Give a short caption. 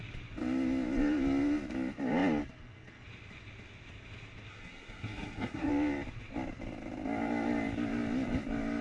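2016 KTM 250 EXC two-stroke single-cylinder engine revving in repeated bursts as the throttle is opened and closed while riding, the pitch rising through each burst and dropping back between them. Sharp knocks from the bike over rough ground now and then.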